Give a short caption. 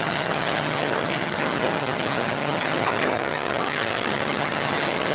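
Liebherr 974 and Hitachi 870 high-reach demolition excavators running steadily, with concrete being crunched and debris clattering down in scattered knocks and crackles.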